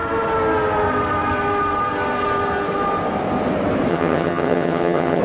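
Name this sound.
train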